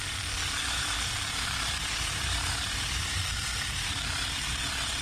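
Cordless drill spinning a wire wheel brush against a rusty steel chassis rail, scouring off surface rust in a steady, continuous grind.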